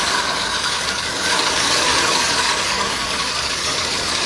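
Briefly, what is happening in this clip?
Foley Belsaw circular sawmill blade cutting through a big dried oak log, powered by a Ford 4000 tractor engine running under load.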